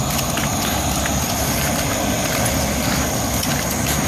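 Low, steady rumble of handling noise on a phone microphone as it is carried while walking, with a few faint scattered clicks.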